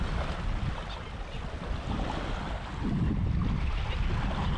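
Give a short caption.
Strong wind buffeting the microphone, with small waves lapping at the lake shore.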